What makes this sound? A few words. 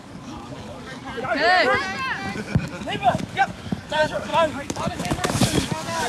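shouting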